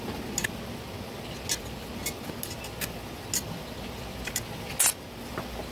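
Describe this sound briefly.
Light clicks and taps of square steel tubing being handled and positioned on plywood.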